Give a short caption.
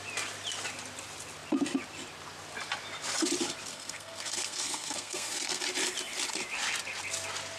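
Wood cooking fire crackling, with irregular sharp pops from the burning logs.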